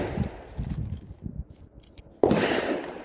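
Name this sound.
gunshot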